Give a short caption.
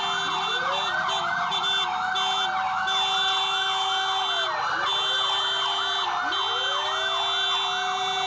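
Several emergency-vehicle sirens from ambulances and fire trucks sounding at once and overlapping: fast, repeated yelps over slower rising-and-falling wails, with a steady low tone underneath.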